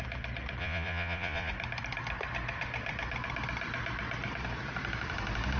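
White storks clattering their bills on the nest: a rapid, even run of wooden clacks that goes on without a break.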